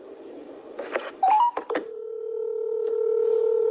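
Phone call tones: a click, a quick rising run of short beeps, then a steady tone that grows louder for about two seconds and cuts off suddenly.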